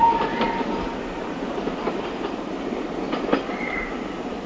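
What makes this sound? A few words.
diesel train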